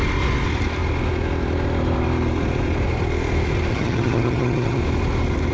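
Motorcycle engine running steadily as the bike rides along a dirt track, with a steady rushing noise of wind and tyres over it.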